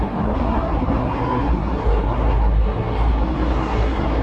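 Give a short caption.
Hong Kong double-decker electric tram running along its tracks, heard from on board the upper deck.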